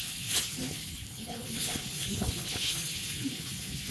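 Dry rice straw rustling and swishing as it is scooped up and gathered by the armful, with a few louder swishes.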